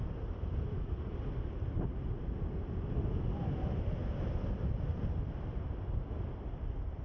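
Wind rushing over the microphone of a camera on a paraglider in flight, a steady low rumble.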